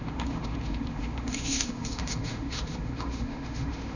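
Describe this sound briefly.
Turkish Angora cat chewing small chunks of food from a plate: soft, scattered crunches and clicks, a few louder ones, over a faint steady hum.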